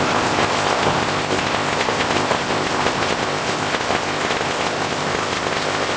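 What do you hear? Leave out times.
Heavy rain falling steadily.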